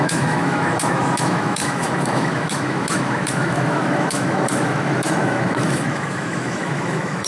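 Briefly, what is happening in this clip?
Machete chopping the husk of a green coconut on a wooden stump.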